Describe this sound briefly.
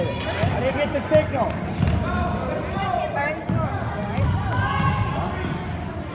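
Live youth basketball in a large gym: a basketball bouncing on the hardwood floor amid many overlapping voices calling out.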